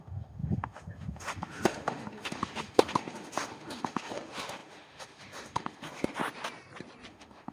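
Tennis balls struck by racquets in a doubles point on a clay court: a serve, then a short rally of sharp hits about a second or so apart, the loudest in the first half. Shoes scuff and slide on the clay between the hits.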